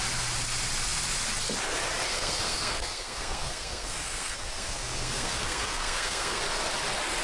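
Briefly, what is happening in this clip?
Water spraying from a hose onto a freshly waxed outboard motor to rinse it, a steady hiss of spray that shifts in strength a few times as the stream moves over the motor.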